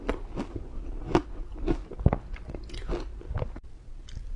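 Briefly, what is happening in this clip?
Close-miked biting and chewing of matcha-dusted ice blocks.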